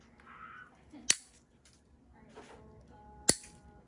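Single-action toenail nipper snipping toenail: two sharp clicks about two seconds apart as the jaws close through the nail.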